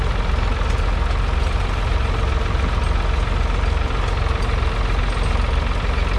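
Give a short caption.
Ford 3000's 2.9-litre three-cylinder diesel engine running steadily under load, pulling a two-furrow mounted plough through the soil.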